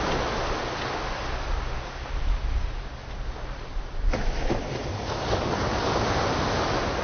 后沃海濱公園, Beigan Township - Sound of the waves
Sound of the waves, Very hot weather, Nearby road under construction
Zoom H6 XY